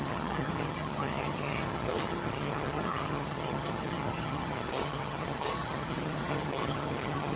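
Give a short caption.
Passenger train running along the track, heard from on board.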